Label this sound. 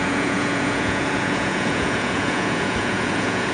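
fire truck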